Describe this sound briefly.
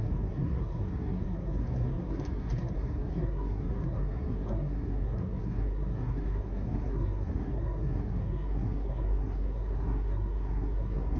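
Steady low roar of airflow and engines heard inside the cabin of an Airbus A321neo in flight, with a faint steady high whine over it.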